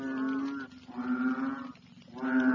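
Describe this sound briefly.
Big frogs croaking in a chorus.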